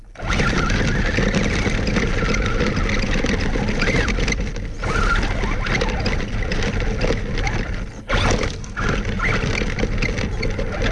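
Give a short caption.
Traxxas Stampede RC monster truck heard from a camera mounted on it: the electric motor's whine rising and falling with speed over a constant crunch and rattle of tyres on gravel. It drops out briefly a few times.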